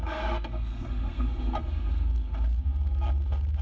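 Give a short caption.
Vehicle engine running with a steady low rumble.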